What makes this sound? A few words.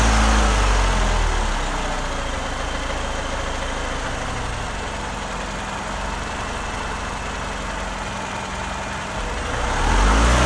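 car engine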